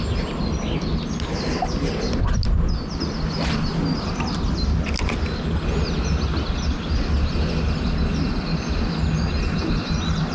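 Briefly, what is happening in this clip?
Small birds chirping and twittering over a steady low rumble.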